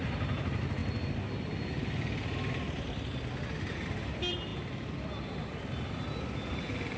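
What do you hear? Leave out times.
Crowd hubbub mixed with street traffic noise.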